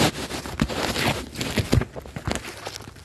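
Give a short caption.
Irregular rustling, scraping and knocking of hands handling a camera and its mount right at the microphone.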